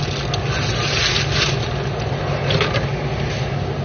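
Plastic packaging crinkling and rustling as it is handled, with a few light clicks, loudest in the first half, over a steady low background hum.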